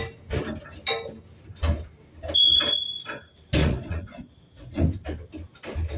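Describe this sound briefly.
Electrical wires and pliers being handled at an opened ceiling light fixture: scattered clicks, taps and rustles as wire ends and tool knock against the metal fixture.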